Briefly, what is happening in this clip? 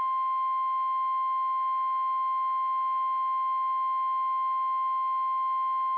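NOAA Weather Radio's 1050 Hz warning alarm tone.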